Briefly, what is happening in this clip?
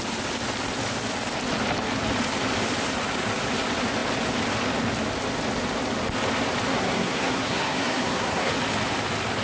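Heavy rain driven by strong wind onto a sailboat's deck in a squall: a steady, dense hiss.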